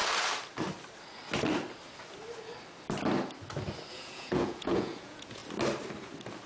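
A cardboard sneaker box and its tissue paper being handled: a short rustle just after the start, then a handful of short knocks and bumps about a second apart.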